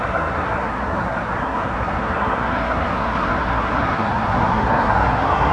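Steady road noise from passing traffic, a tyre-and-engine hiss that grows louder near the end.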